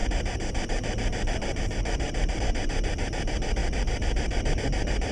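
Steady, loud hissing noise with no clear events in it.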